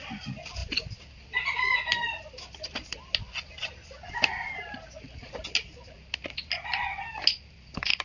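Roosters crowing, several calls about two to three seconds apart, mixed with sharp clicks and knocks of the particleboard table panels and legs being handled.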